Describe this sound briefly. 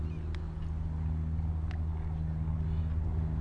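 A steady low engine hum.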